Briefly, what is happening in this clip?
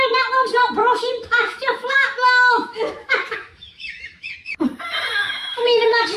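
A high-pitched voice talking and laughing.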